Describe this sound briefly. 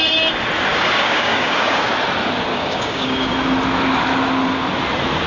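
Road traffic: cars passing and engines running, a steady rushing noise.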